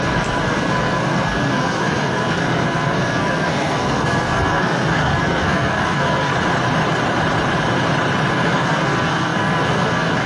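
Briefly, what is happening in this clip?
Vehicle engines idling, a steady even hum with no change in pitch.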